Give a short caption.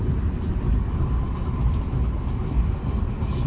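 Road noise inside a moving car's cabin at motorway speed: a steady, even rush of tyres and engine.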